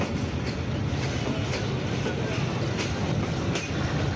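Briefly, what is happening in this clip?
Passenger train running on the rails, heard from the first coach behind the diesel locomotive: a steady rumble with the engine's low drone and the clicks of wheels over rail joints as the train gathers speed.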